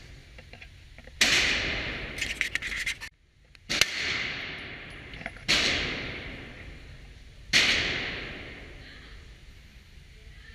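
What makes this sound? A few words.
pistol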